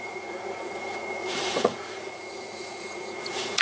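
Electric pottery wheel running steadily, its motor giving a low hum with a high, steady whine. A brief hiss comes about halfway through, and the whine cuts off just before the end.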